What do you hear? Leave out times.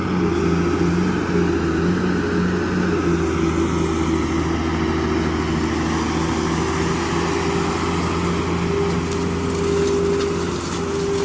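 A Cat 325L excavator's bucket tipping river gravel and stones into a dump truck's steel bed.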